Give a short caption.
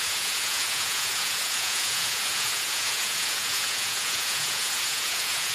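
Waterfall pouring down a rock face onto rocks below: a steady, even hiss of falling water that does not change.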